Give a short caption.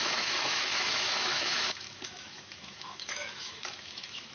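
Catfish deep-frying in hot oil in a wok: a loud, steady sizzle.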